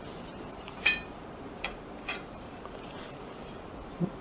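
Brass trombone slide tubes clinking against each other as the inner and outer slides are fitted back together: one sharp metal clink with a brief ring about a second in, two lighter clicks soon after, and a soft knock near the end.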